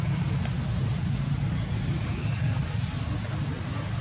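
Outdoor ambience: a steady low rumble under a continuous thin, high-pitched insect drone.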